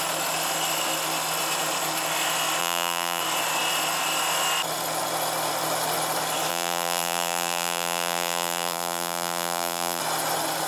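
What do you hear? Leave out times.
Wood lathe running while a carbide-insert cutter on the cross slide turns a wooden spindle: a continuous hiss of wood being cut over the steady hum of the machine.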